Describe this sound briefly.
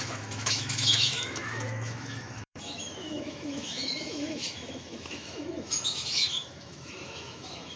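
Teddy pigeons in a loft: low cooing and wing movement, with repeated high chirps and two sharp clicks.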